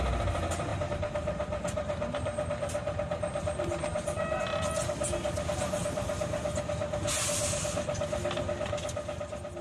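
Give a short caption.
Isuzu Erga city bus heard from inside.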